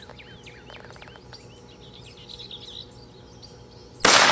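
Birds chirping, then, about four seconds in, a single sharp shot from a Henry lever-action rifle in .17 HMR, its report trailing off over a second or so.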